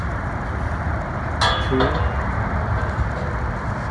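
Galvanized steel pipe clothesline frame taking a man's weight during pull-ups, with one brief sharp metallic squeak from the frame about halfway through, over a steady outdoor background hiss.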